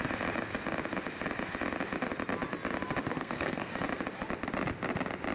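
Fireworks display in full barrage: a continuous, dense rattle of cracks and bangs from bursting shells and comets, overlapping without a pause.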